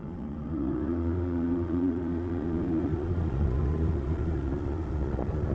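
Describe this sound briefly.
Bass boat's outboard motor accelerating from low speed.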